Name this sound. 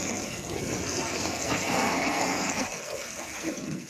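hose spray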